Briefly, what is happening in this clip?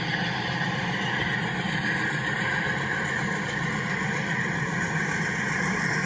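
A train running steadily past, an even mechanical rumble with no breaks.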